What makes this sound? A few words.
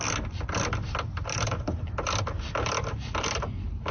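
ratchet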